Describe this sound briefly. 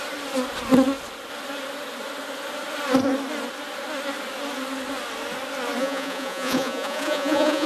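Honeybees buzzing around an open hive, a hum that wavers as bees fly close past the microphone, with a few light knocks. The colony has just been alerted by a sting.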